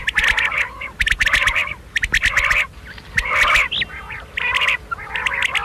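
Common quail calling: short bursts of rapid, clicking chatter, each under a second long, following one another with brief pauses.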